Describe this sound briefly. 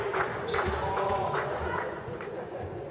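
A handball bouncing and knocking on a sports hall floor, echoing in the hall.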